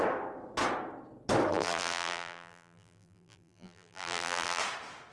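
A shallow metal spill pan scraping across an asphalt driveway as it is pushed along in about five strokes.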